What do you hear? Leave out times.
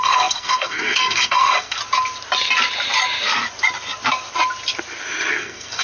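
Utensil stirring and scraping inside an aluminium pot, with repeated clinks and knocks against the metal and a short ringing note after many of the strikes.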